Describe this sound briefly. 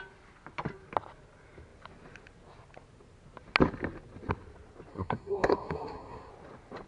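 Plastic clicks, knocks and scraping as a car's cabin air filter housing cover is unlatched and the filter slid out of the heater box behind the glovebox.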